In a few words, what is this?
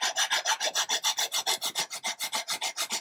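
sanding file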